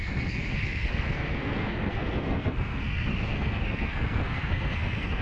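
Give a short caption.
Go-kart driving at speed around a track, heard from onboard: a steady running noise with a high hiss that swells and eases, and wind on the microphone.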